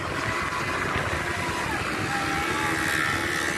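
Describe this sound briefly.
Quad bike (ATV) engine running at a steady pace while riding across sand.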